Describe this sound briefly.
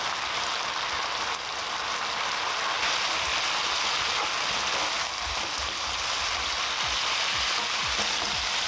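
Soy-marinated pork bulgogi sizzling and frying hard in a nonstick pan over high heat while it is stirred with a wooden spatula; the marinade's liquid is cooking down so the meat can crisp.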